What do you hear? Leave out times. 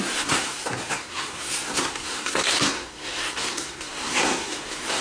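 Clear plastic packaging crinkling and rustling in irregular bursts as a wire globe bird feeder is pulled from a cardboard box and unwrapped, with a few light knocks of handling.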